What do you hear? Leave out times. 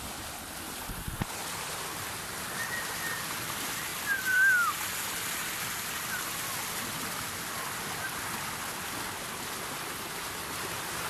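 Irrigation water gushing out of a concrete outlet and rushing along a channel: a steady, even rush that grows louder.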